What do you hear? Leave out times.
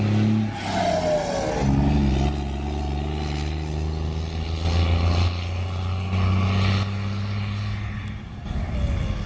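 Heavy diesel engine of a Volkswagen Constellation box truck running and being revved, its pitch stepping up and down as it pulls away and shifts.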